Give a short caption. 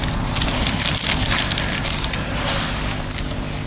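Bible pages being leafed through near a lectern microphone.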